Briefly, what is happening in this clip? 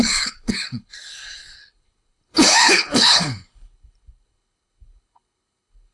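A person coughing: three quick coughs, a short breath.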